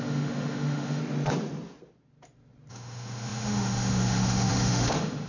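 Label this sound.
rifle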